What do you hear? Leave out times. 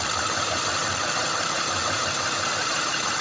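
Metabo brushless SDS Max rotary hammer driving a Diteq C34 Arix diamond dry core bit into a concrete block, a loud, steady drilling noise.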